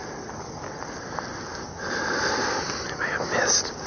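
Soft rustling and close breathing from a hunter walking slowly through brush, with a brief whisper near the end.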